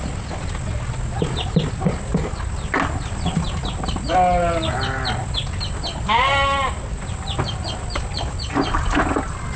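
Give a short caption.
Goats bleating again and again, each call a short quavering cry.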